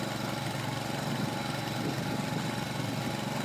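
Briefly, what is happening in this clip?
Kohler 25 hp gas engine running steadily, driving a small 25-cubic-foot feed mixer as it turns a load of hay.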